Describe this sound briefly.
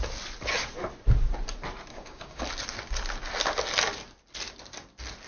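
Foil-wrapped trading card packs crinkling as they are pulled out of a cardboard hobby box, and a foil pack torn open, with a few dull knocks of the box being handled.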